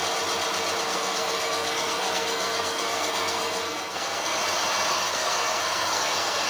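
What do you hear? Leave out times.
Harrison 140 lathe running at 480 rpm under power feed while a carbide tool takes a rough cut along a bar turned between centres.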